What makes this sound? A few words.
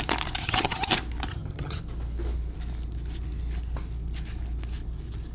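card pack wrapper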